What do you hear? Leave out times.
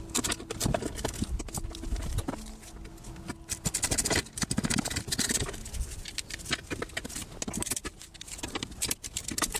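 Ratchet wrench clicking in short irregular runs as the 17 mm nut on a Mercedes W211 upper control arm ball joint is worked loose, the ball stud held with a hex key. There are scattered knocks of tools against metal.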